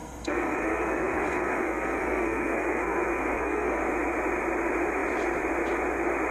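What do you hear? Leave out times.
Icom IC-7300 shortwave transceiver's speaker hissing with 20-meter band static.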